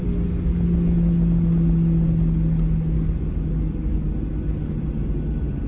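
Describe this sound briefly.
Boeing 737-900ER's CFM56-7B turbofan engines running at taxi thrust, heard inside the cabin beside the wing as a loud, steady low rumble.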